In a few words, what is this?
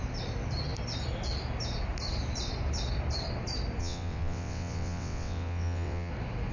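bird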